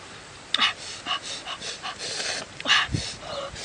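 A boy eating grilled fish with his fingers close to the microphone: a string of short, breathy smacking and sucking mouth sounds, the loudest near the end.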